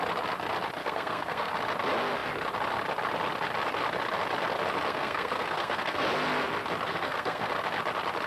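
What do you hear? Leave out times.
Supercharged V8 fuel engine of a drag-racing funny car running steadily on the drag strip.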